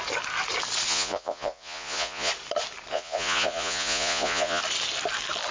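Wooden pestle pounding peanuts and chillies in a mortar: irregular knocks and crushing, with a few sharp knocks close together about one and a half seconds in.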